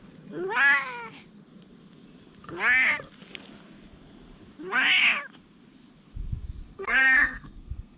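Stray cat meowing four times, about two seconds apart, each call drawn out and rising then falling in pitch.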